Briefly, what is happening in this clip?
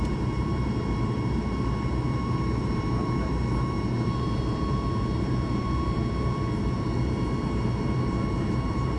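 Boeing 737 MAX 8's CFM LEAP-1B turbofan engines and airflow heard from inside the cabin in flight: a steady low drone with a faint, even high whine over it.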